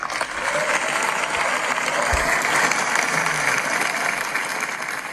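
Audience applause that swells in, holds steady, then fades near the end.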